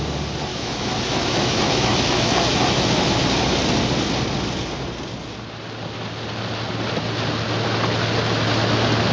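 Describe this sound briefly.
Claas Tucano 440 combine harvester running with its Geringhoff maize header pulling in corn stalks: a dense rushing noise of stalks and header over a low steady engine hum. The level dips briefly a few times and comes back.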